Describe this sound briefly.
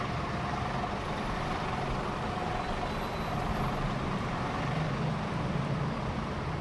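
Busy city street traffic: a steady wash of passing cars and heavier vehicles.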